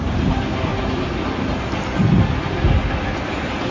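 Low, rumbling city street noise with a few louder surges: at the very start, and again about two and two and a half seconds in.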